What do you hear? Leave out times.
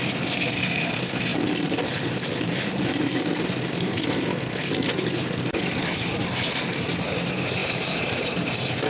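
Tap water running steadily into a stainless steel sink while makeup sponges are squeezed and rinsed under the stream.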